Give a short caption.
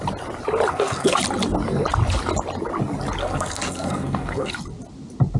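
Kayak paddle strokes in calm, shallow water: the blade dipping and pulling.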